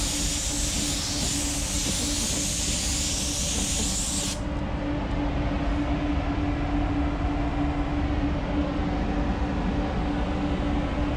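Gravity-feed paint spray gun hissing as compressed air atomizes paint, cut off sharply about four and a half seconds in when the trigger is released. Under it, the paint booth's ventilation runs with a steady hum and low rumble.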